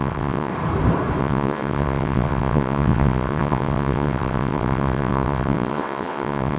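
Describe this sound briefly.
Wind and road noise inside an open-top Peugeot 307 CC convertible cruising at speed.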